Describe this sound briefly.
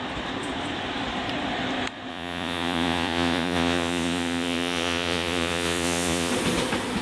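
ÖBB class 1116 Taurus electric locomotive running past at close range.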